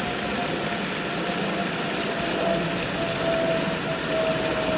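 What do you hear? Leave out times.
Water rushing steadily over a small concrete weir into the canal, with a faint hum that slowly falls in pitch through most of the stretch.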